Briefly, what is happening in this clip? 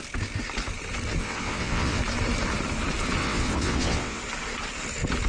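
Mountain bike rolling fast over a dirt and gravel singletrack: knobby tyres on loose stones, with many short clatters and knocks from the bike over bumps, and wind rumbling on the action camera's microphone.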